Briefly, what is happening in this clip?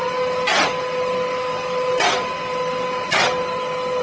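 Desktop printer running with a steady whine, broken by three sharp clacks.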